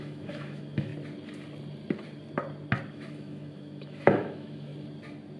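A metal spoon knocking and scraping against a plastic bowl as soft yeast dough is scraped out onto a floured countertop: about five sharp clicks and knocks, the loudest about four seconds in.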